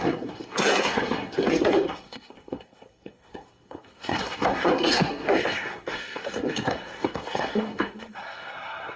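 Scuffle sounds: a rapid, irregular run of thuds, knocks and clatter in two bursts of about three seconds each, dying down near the end.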